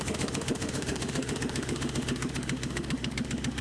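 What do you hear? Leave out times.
1998 Ford pickup's engine idling roughly just after a cold start, with a fast, uneven beat. The owner says it is running on only a couple of cylinders, having earlier suspected a fouling spark plug behind its backfiring.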